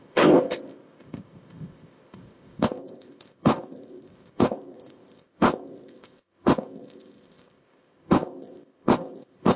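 Springfield XD(M) .45 ACP pistol firing a slow string of about ten shots, roughly one a second, with short echoes after each.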